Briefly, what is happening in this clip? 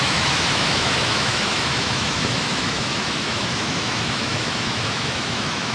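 Mountain stream cascading over rock slabs: a steady rush of white water that slowly grows fainter.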